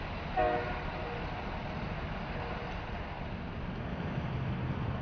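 GE90-115B turbofans of a Boeing 777-300ER climbing away after takeoff, heard from the ground as a steady low rumble. A short pitched sound cuts in about half a second in.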